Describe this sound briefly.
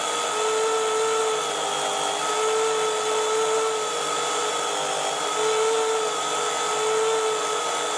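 Small brushed universal motor running fast on an AC supply at overvoltage: a steady high whine, its brushes sparking at the commutator.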